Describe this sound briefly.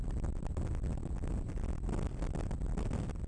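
Strong storm wind buffeting the camera's microphone: a loud, continuous low rumble broken by frequent sharp crackles as gusts hit.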